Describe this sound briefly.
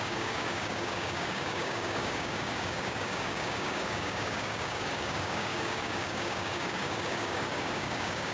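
Steady rain, an even hiss with no single drops standing out.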